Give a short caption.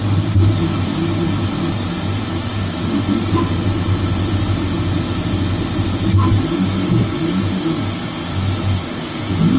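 Flsun V400 delta 3D printer printing: its stepper motors whir in tones that keep gliding up and down as the print head moves, over a steady hum.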